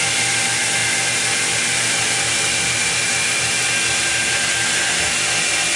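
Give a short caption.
Handheld electric wet polisher running steadily.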